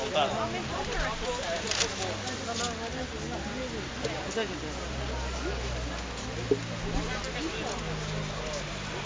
Soundscapes > Urban
Recordings from near a street market stall in a mostly Indian / Bangladeshi neighborhood of London. Quite noisy and chaotic. Unprocessed sound, captured with a Zoom H6